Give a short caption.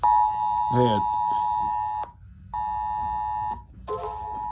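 Emergency alert attention signal from a phone.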